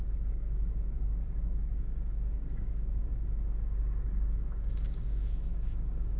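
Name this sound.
rumble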